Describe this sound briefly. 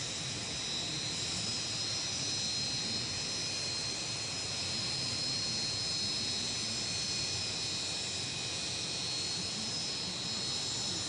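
An aircraft turbine engine running steadily: a constant high whine over a rushing roar, with no change in pitch or level.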